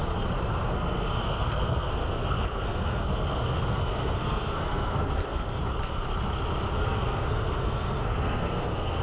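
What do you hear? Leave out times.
13 hp rental kart engine running continuously on track, heard onboard at close range and at a steady loudness throughout.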